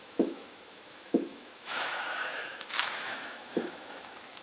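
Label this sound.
touchscreen tap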